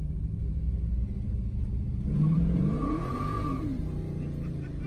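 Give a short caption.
The 1968 Camaro's 700-plus-horsepower carbureted V8 runs at low speed, heard from inside the cabin.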